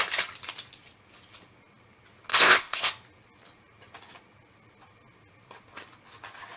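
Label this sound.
packing tape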